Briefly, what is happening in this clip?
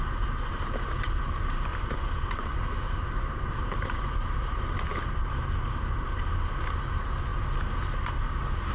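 Steady low hum of a truck's engine heard from inside the cab, with scattered small clicks and rustles as a headset box is opened and handled.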